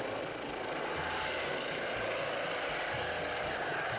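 Eurocopter EC135 air ambulance helicopter hovering low, with steady rotor and turbine noise.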